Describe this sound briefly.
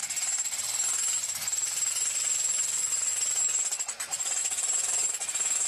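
Jackhammer hammering into rock in a steady, rapid rattle.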